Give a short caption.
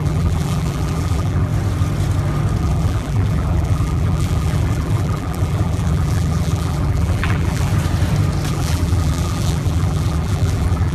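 Steady low hum of a rolled-ice-cream machine's refrigeration unit running under the cold plate.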